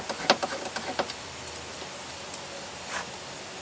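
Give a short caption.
Plastic speaker basket being handled and screwed back onto a car's inner door panel with a hand screwdriver.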